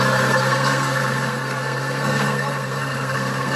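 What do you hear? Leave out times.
Ferrari Monza SP1's 6.5-litre V12 idling steadily.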